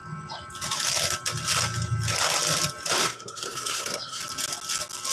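Plastic snack wrappers crinkling and rustling as they are handled, a run of crackles starting about half a second in.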